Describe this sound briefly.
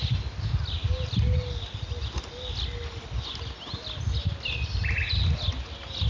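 Small wild birds singing outdoors, a steady run of short, high chirps and quick falling notes, over irregular low rumbles and thumps.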